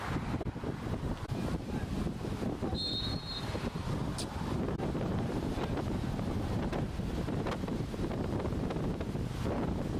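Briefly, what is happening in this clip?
Wind buffeting the camera microphone in a steady rumble, with faint distant voices of players calling.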